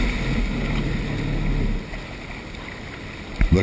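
Low rumble of wind buffeting the microphone of a camera on a kayak at sea, dropping away about two seconds in. A brief voice sound comes near the end.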